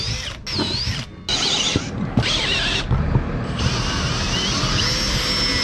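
Makita cordless drill boring holes up through a wooden boat's hull planking, at pilot holes marked from inside. The motor whine comes in several short runs that rise and fall in pitch, and the last run holds for about three seconds.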